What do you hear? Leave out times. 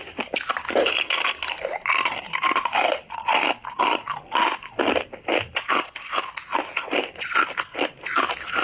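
Lumps of freezer frost being bitten and chewed close to a clip-on microphone: a continuous run of rapid, crisp crunches.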